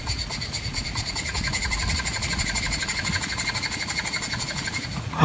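Stuart Turner 10H model mill engine running on breath blown into its inlet: a faint, fast, even ticking of its piston and valve gear, with a thin steady whistle of air.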